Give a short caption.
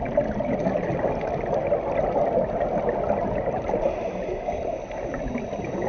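Underwater ambience: a steady rushing, gurgling water noise.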